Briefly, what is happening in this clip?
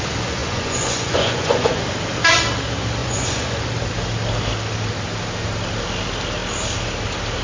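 Road traffic: vehicle engines running.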